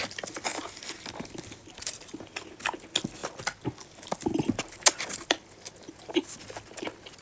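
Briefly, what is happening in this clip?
Two people chewing and biting into tandoori chicken, with irregular sharp smacks and clicks of mouth sounds, plus the odd tear of meat by hand.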